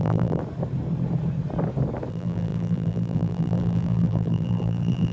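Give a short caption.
Racing jet skis idling in the water, a steady low engine drone with their jet wash churning, and wind on the microphone.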